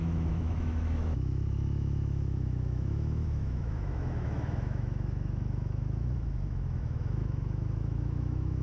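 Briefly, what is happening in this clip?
BMW R nineT's 1170 cc boxer twin exhaust while riding.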